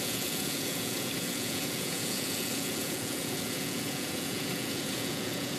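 Melted butter sizzling in a frying pan as frozen mixed vegetables are poured in, over a steady low hum.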